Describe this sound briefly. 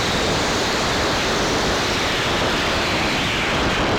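Loud, distorted rush of airflow over the onboard microphone of an RC glider in flight.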